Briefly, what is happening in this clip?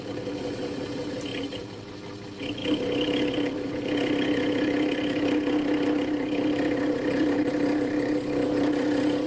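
Small Einhell benchtop metal lathe running with a steady motor and gear whine while turning a brass rod.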